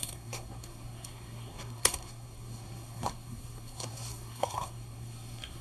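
Hands handling a cardboard trading-card box and its stack of cards: a few light clicks and scrapes, about four over several seconds, over a steady low hum.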